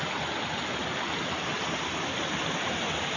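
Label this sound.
waterfall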